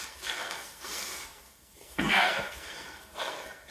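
A man breathing hard and out of breath after a long set of push-ups, with heavy gasping breaths about once a second; the loudest comes about two seconds in.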